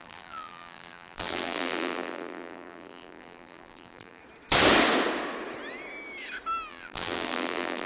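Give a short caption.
Gunshots from an AR-15-style rifle.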